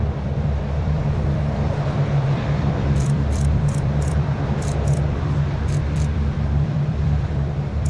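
M142 HIMARS launcher truck's diesel engine running with a steady low drone as it drives slowly out of a transport aircraft's cargo hold. A scatter of brief, high ticks sounds through the middle.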